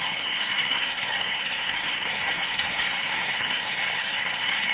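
Centre lathe running steadily with a constant mechanical whine while the tool takes a cut along a spinning metal bar, turning it down to diameter.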